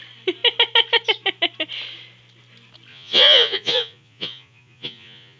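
Animal calls: a quick run of about ten short harsh calls, then one louder, longer call that bends in pitch, followed by a few short sharp calls.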